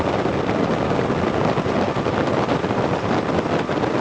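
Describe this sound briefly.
Steady rush of wind over the microphone mixed with the drone of a paramotor engine in flight.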